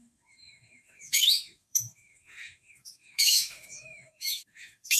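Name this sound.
lovebird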